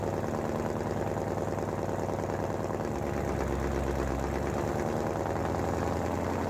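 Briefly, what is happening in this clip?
Ford Mustang GT's 5.0 Coyote V8 at cold-start fast idle through long-tube headers, high-flow cats, an H-pipe and a Corsa Track axle-back, a loud, steady exhaust note that is nearly ear piercing.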